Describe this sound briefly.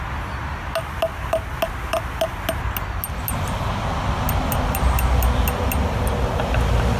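Small hammer striking heavy-gauge steel fence wire on an old axe head used as an anvil while cold forging.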